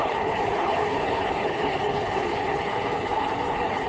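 Midland Red S15 bus's diesel engine running steadily at low revs as the bus pulls slowly forward and turns.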